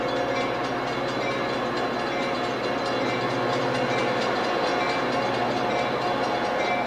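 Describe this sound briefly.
Amtrak F40PH diesel locomotive running steadily as the train moves past.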